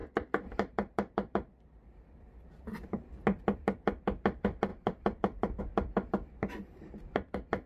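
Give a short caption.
Kitchen knife mincing a crushed garlic clove on a cutting board.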